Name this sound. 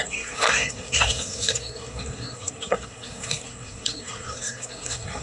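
clicks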